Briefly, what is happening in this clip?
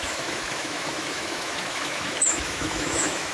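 Steady sound of water running and trickling into a shallow earthen fish pond.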